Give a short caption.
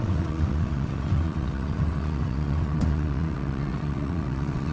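HSP Boxer RC crawler's electric motor and gearbox whirring steadily as it drives slowly over grass.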